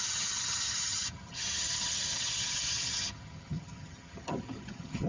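Aerosol starter fluid sprayed into a carburetor throat in two hissing bursts of about two seconds each, priming a long-stored engine before cranking. A sharp click and then a dull thump follow near the end.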